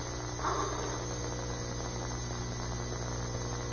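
Steady low electrical hum with hiss, the background of a room recording, with one faint brief sound a little under a second in.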